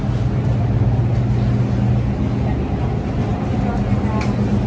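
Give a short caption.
Indoor market ambience: a steady low machine hum under indistinct background chatter of shoppers.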